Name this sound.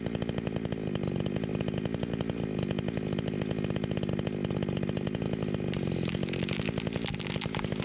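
chainsaw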